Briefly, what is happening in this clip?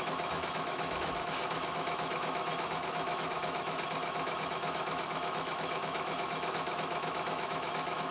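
CNY E900 portable computerized embroidery machine stitching a design automatically: a steady, rapid needle clatter over the hum of its motor, running at an even speed without pause.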